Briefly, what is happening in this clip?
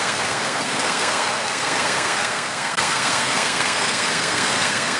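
Long strings of firecrackers going off in a large barrage, their bangs merging into one dense, continuous crackle.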